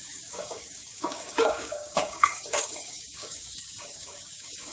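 Cluster beans being stirred in hot oil and masala in a kadai: a faint sizzle, with a spatula scraping and knocking against the pan several times, mostly between about one and three seconds in.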